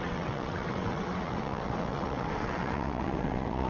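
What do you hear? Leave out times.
Dassault Falcon 7X business jet taxiing, its three Pratt & Whitney Canada PW307A turbofans running at taxi power: a continuous jet rush with a faint high whistle, rising and falling in loudness several times.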